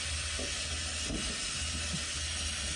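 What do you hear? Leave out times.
Gas brazing torch burning with a steady hiss and a low rumble of flame, heating the copper pipe joints at a refrigerator compressor. A few faint ticks sound over it.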